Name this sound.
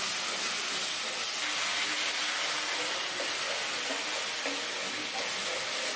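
frying paste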